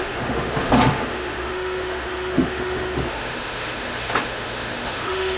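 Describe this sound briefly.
Plastic car trim panels being handled and pulled free, giving short knocks and clatters.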